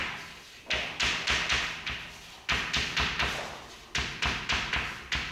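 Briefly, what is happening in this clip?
Writing on a board: an irregular run of short, sharp taps and scratchy strokes, coming in quick clusters with brief pauses between them.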